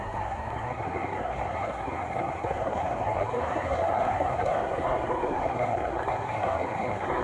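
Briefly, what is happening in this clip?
Small motorcycle engine idling at a standstill amid street noise and indistinct voices.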